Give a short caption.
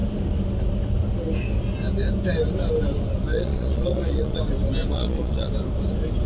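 Yutong Nova coach driving at speed, heard from inside the cabin near the driver: a steady low drone of engine and road noise. Voices talk faintly in the background.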